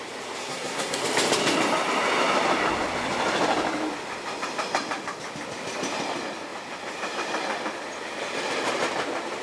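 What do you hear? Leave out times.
Freight train of sliding-wall and hopper wagons rolling past close by, wheels clicking rhythmically over the rail joints.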